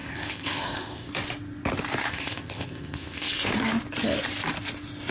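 Clear plastic bag crinkling and rustling as it is handled, with a few sharp knocks, the loudest about one and a half and three and a half seconds in. A faint steady hum runs underneath.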